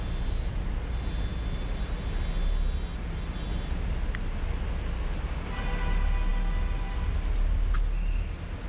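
Volvo B9R multi-axle coach on the move, heard from inside the driver's cabin: a steady low rumble of diesel engine and road noise. A pitched tone comes in for about two seconds past the middle.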